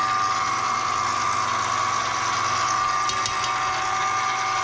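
Stand mixer running steadily on speed 4, its flat beater churning vegetable shortening in a stainless steel bowl: an even motor hum with a steady whine.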